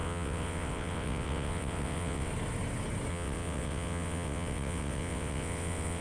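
Kenworth T680 semi truck's diesel engine idling steadily, heard from inside the cab, with a faint steady high-pitched whine over it.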